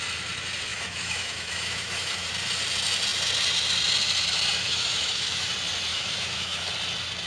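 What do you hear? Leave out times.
Battery-powered TrackMaster toy train running: its small motor and gearbox whir steadily and its wheels clatter on plastic track.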